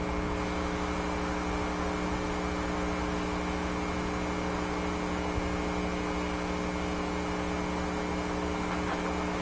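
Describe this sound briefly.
Steady electrical hum with hiss on the recording.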